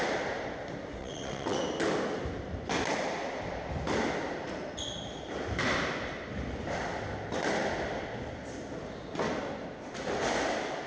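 Squash rally: the ball cracking off racquets and the front and side walls about once a second, each impact echoing round the enclosed court, with a couple of short shoe squeaks on the wooden floor.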